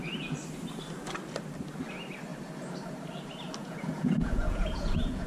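Small birds chirping, with short high notes repeated here and there over a faint outdoor hiss. A single thump comes about three-quarters of the way in.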